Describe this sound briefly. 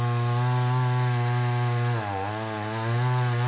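Huyosen gas chainsaw running at high revs while cutting logs.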